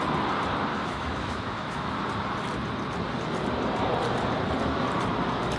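Road traffic passing steadily, a continuous wash of car noise that swells and eases.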